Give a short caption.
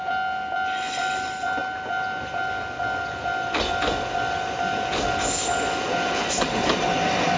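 Railway level-crossing warning bell ringing in a steady pulsing two-tone clang while an electric train rumbles through the crossing.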